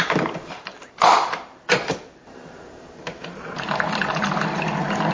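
A few knocks and clacks of things being handled on the counter, the loudest about a second in, then a Keurig single-cup coffee maker brewing: a steady pump hum with coffee streaming into the mug, cutting off suddenly near the end.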